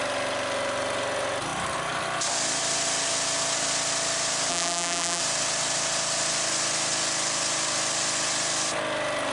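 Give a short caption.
Gas pressure washer's small Briggs & Stratton engine running steadily and driving the pump, with the hiss of the water jet while the wand sprays.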